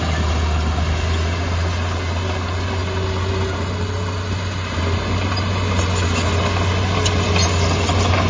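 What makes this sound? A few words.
bulldozer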